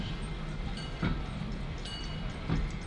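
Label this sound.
train carriages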